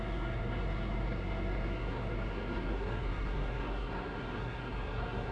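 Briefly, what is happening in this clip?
Steady electrical hum with a constant hiss.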